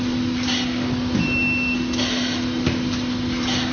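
Semi-automatic urine bag film welding and cutting machine running its automatic cycle: a short beep, a hiss of compressed air from the pneumatic press and a knock repeat about every three seconds, over a steady hum.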